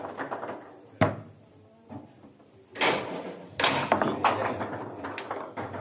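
Foosball table in play: sharp knocks of the ball being struck by the figures and rods clattering against the table, one hard hit about a second in, then a busy run of clattering from about three seconds that lasts until about six.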